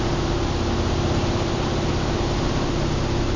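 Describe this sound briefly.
Sunflower seed cleaning and dehulling line running: a loud, even rush of machinery and moving air from fans and vibrating gravity separator decks.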